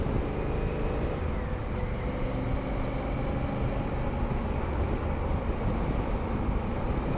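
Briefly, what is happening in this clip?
Honda Africa Twin 1000's parallel-twin engine running at road speed, mixed with steady wind rush on the rider's camera.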